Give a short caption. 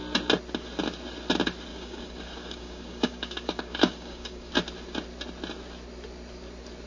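Irregular clicks and scratches as wire clips are fitted to the terminals of the Admiral record player's new cartridge, over a steady low mains hum from its amplifier.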